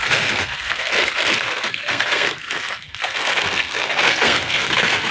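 Plastic packaging crinkling and crackling as it is handled and opened by hand, with a short lull about two and a half seconds in.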